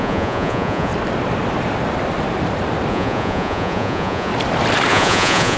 Praia Magoito, Sintra, Portugal, waves on rocks
waves breaking on the rocks, Praia do Magoito, Ericeira, Sintra, water